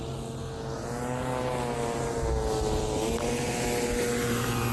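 Electric motor and propeller of a half-scale RQ-7 Shadow RC plane humming steadily under added power as it skims low over the runway in a touch-and-go. It grows gradually louder as the plane comes closer.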